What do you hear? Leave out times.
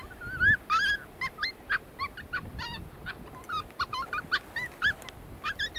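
Coyote yips and howls.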